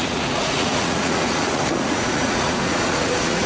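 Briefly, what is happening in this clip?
1999 Haas VF-3 CNC vertical mill running a program under power: steady machine noise with a high spindle whine that comes and goes and shifts pitch.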